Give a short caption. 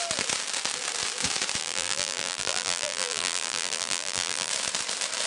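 A firework crackling continuously: a dense, rapid stream of small pops that keeps up steadily throughout.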